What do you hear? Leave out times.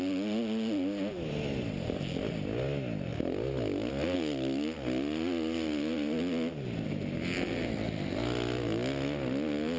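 KTM MX2 motocross bike's engine heard from the rider's helmet, revving hard up and down again and again as it accelerates, shifts gear and backs off into corners. A rushing noise runs underneath the engine.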